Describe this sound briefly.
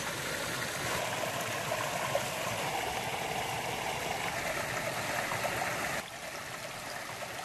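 Mountain stream rushing steadily over rocks.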